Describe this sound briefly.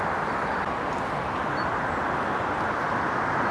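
Steady outdoor background rush with no distinct events, rising slightly in level.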